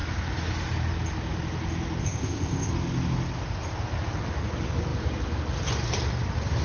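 Steady low engine rumble, with a faint pitched hum that fades about three and a half seconds in.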